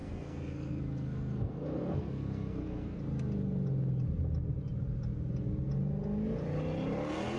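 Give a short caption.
Dodge Challenger Scat Pack's 392 (6.4-litre) Hemi V8 heard from inside the cabin.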